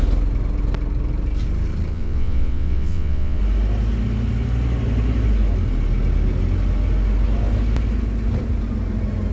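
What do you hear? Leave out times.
Scania Visionaire double-decker bus heard from inside its passenger saloon: the diesel engine's drone over steady road rumble, its pitch rising and falling several times as the bus speeds up and eases off.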